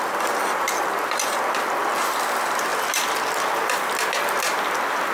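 Okonomiyaki and eggs sizzling steadily on a Snow Peak Grill Plate Half (deep type) over charcoal. Metal spatulas scrape and tap against the plate in sharp clicks, about ten of them, clustered around the second and around three and a half to four and a half seconds in.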